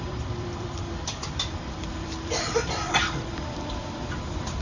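Tram running on its rails, heard from inside: a steady low rumble with a faint motor hum and a few light clicks and rattles, and a brief burst of noise about halfway through.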